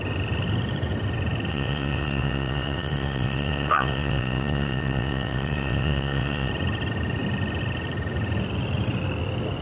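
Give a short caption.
Night nature ambience: a steady, high, pulsing chorus over a low rumble.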